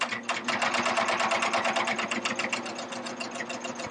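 Serger set up for coverstitch, running with a belt loop binder attachment: a fast, even run of needle-stroke clicks that picks up about half a second in, then slows and grows quieter over the last couple of seconds.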